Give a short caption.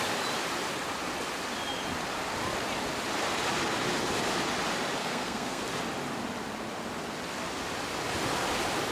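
Rough sea surf breaking in gale-force wind.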